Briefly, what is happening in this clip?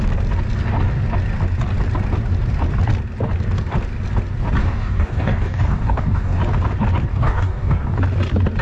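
Mountain bike riding fast over a rough trail: a loud, steady wind rumble on the microphone with a constant rattle of knocks and clicks from the bike and ground.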